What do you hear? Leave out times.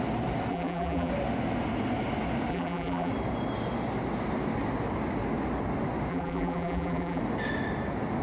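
MTR East Rail Line electric train running past close by along a station platform, a steady rumble and hiss of wheels and traction.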